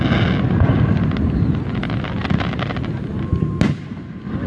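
Aerial firework shells bursting: a sharp bang about a second in and a louder one near the end, with fainter pops between, over a steady low rumble.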